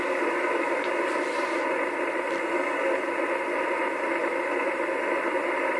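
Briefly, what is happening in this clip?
Steady static hiss from a Kenwood TS-850S HF transceiver's loudspeaker, tuned to 27.585 MHz upper sideband with no station talking. The hiss sounds thin and narrow, cut off above and below by the receiver's voice filter.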